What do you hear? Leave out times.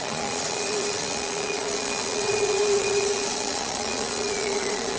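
Steady machine noise of a running stretch film production line: a constant rushing hum of motors and fans under several steady whining tones.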